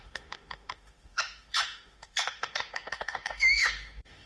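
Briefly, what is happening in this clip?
Indian ringneck parakeets calling: a few soft clicks.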